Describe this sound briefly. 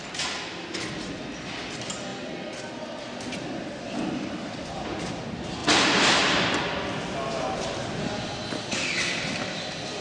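Indistinct voices echoing in a large indoor hall, with about a dozen short, loud bursts scattered through, some high-pitched.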